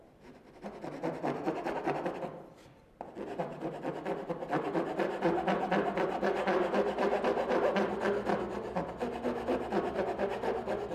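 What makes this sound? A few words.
file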